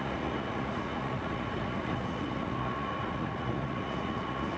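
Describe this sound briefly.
Running noise of a Meitetsu 3100 series electric multiple unit, heard from inside motor car Mo 3212 at a steady speed: a constant rumble of wheels on rail with a thin, steady high tone, and now and then a light knock from the track.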